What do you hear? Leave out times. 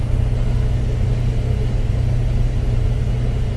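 Steady low hum of background room tone or electrical hum.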